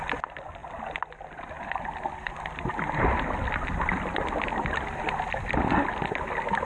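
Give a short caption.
Muffled underwater sound from an action camera in its housing while snorkelling: sloshing water, bubbles and small clicks.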